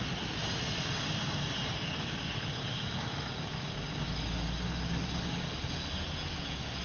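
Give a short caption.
A steady engine drone.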